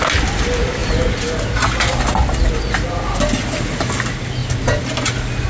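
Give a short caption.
Steel shovels scraping across hard dirt and tipping dry twigs and leaves into a metal wheelbarrow: a run of irregular scrapes, rustles and clatters.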